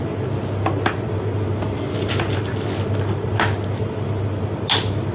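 Steady low electrical hum with a few short, sharp clicks; the sharpest comes about five seconds in.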